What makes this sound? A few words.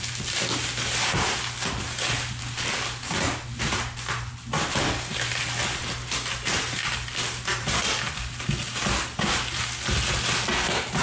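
plastic wrap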